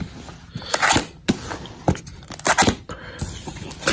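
Sealed cardboard box being pulled open by hand, its glued flaps and tape tearing loose in several short, sharp rips.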